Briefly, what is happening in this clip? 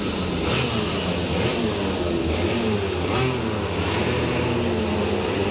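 Go-kart engines running close by, revved up and down several times, the pitch rising and falling with each rev over a steady running drone.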